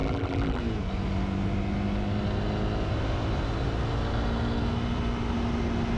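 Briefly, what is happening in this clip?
Honda CB300R single-cylinder engine under way, heard over strong wind rush.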